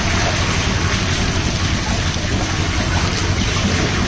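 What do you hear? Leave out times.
Water trickling and splashing steadily.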